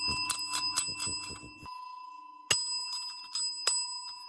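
A chrome desk service bell is struck over and over by a dog's paw, giving bright dings. There is a quick run of about four dings a second, a short pause near the middle, then a few more dings spaced further apart.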